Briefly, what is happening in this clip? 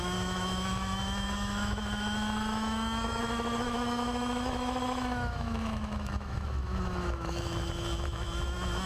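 125cc two-stroke kart engine heard from on board at racing pace.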